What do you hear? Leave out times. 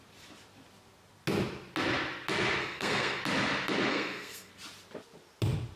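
Wood flooring strips being handled by hand: repeated sharp taps and knocks as boards are set down and pushed into place, with stretches of wood scraping and rubbing as a strip slides over the board beneath.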